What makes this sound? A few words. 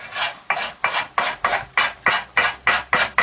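knife scraping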